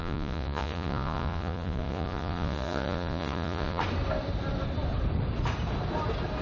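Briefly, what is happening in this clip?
A Bombardier E-class low-floor tram rolls along the street track with a steady low rumble, and a few faint clicks come from its wheels on the rails.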